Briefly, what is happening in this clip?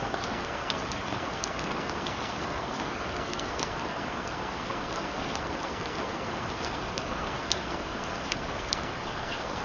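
Steady rain: an even hiss with scattered single drops ticking sharply.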